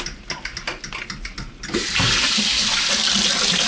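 Kitchen faucet turned on about halfway through, water running and splashing into a sink as hands are rinsed under it. Before that, a run of light clicks.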